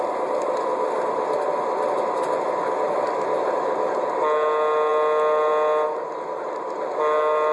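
Suspended model train running along its track with a steady rolling whir, sounding its horn twice: a blast of about a second and a half near the middle, and a second blast starting about a second later that runs on past the end.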